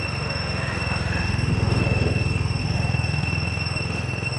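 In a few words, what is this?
insects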